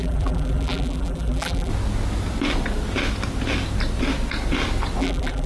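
A person biting and chewing a yogurt-covered pretzel, with a few sharp crunches in the first three seconds and then a run of softer crunches.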